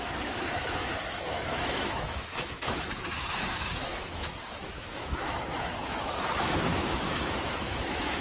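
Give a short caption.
Splitboard sliding downhill over snow: a continuous rushing hiss of the board on the snow, mixed with wind noise on the microphone.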